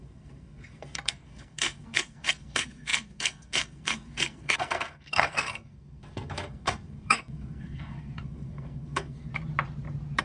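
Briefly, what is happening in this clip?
A plastic herb shaker tapped over a pot of risotto.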